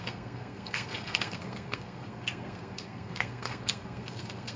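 Hard sour candy ball being crunched and cracked between the teeth: scattered, irregular sharp crunches and clicks over a faint steady hum.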